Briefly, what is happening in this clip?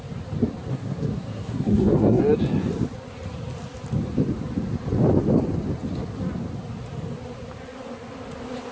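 Honeybees buzzing steadily around an open hive, a calm colony's hum.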